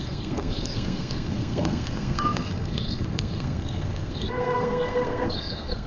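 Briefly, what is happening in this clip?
Outdoor rural ambience with small birds chirping on and off.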